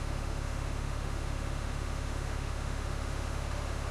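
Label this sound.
truck engine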